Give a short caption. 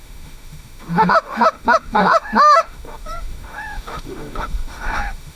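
Canada geese honking and clucking in quick, repeated calls.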